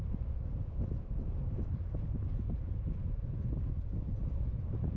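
Wind rushing over the microphone of a cyclist riding downhill: a loud, steady low rumble.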